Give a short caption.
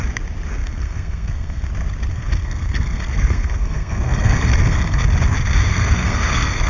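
Wind rushing over the camera's microphone in paraglider flight: a steady low rumble that swells and eases with the gusts.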